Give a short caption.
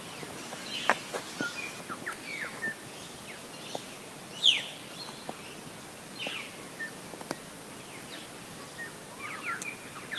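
Several birds calling faintly in garden trees, with scattered short chirps and quick downward-sweeping notes.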